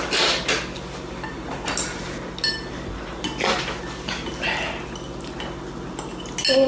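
Chopsticks clicking and scraping against ceramic noodle bowls as people eat, a few sharp knocks and one short ringing clink, with soft sniffs and mouth noises in between.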